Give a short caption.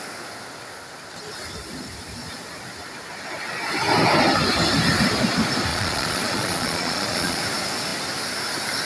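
Sea surf breaking on a pebble beach, rising and falling in slow surges as each wave comes in and washes back.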